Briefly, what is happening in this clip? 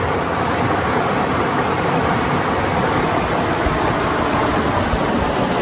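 Steady rush of river rapids: an even hiss of running water.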